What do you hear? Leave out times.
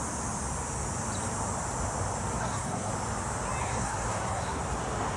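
Steady road-traffic noise with a high, even insect buzz above it.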